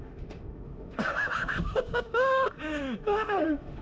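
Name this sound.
laughter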